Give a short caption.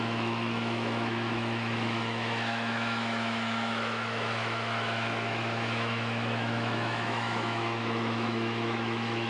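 Stihl BR700 backpack leaf blower's two-stroke engine running at full throttle, a steady high drone.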